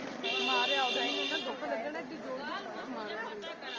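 A steady, high buzzing tone sounds for about a second, starting about half a second in, over people's chatter.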